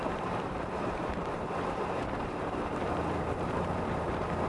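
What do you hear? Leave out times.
Honda Gold Wing motorcycle cruising at steady speed.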